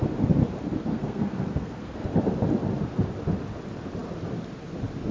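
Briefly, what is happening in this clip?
Distant thunder rolling in several rumbles.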